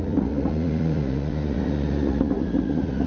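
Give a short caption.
Kawasaki Z900's inline-four through an aftermarket exhaust.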